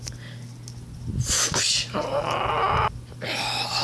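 A person making harsh, breathy monster noises for a toy dinosaur: a sharp hissing burst about one and a half seconds in, then a longer rasping cry and a shorter one near the end.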